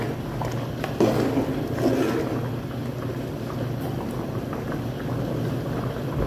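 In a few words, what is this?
boiling soup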